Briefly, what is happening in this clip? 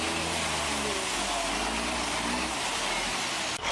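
Off-road trial truck's diesel engine revving hard under load, the pitch rising and falling as it crawls up out of a mud pit.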